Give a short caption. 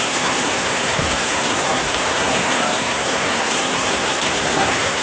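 Steady rain: a continuous even hiss with scattered small drop ticks.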